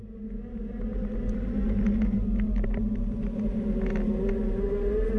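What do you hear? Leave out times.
Steady low hum and rumble of a ride-on vehicle moving along a pavement.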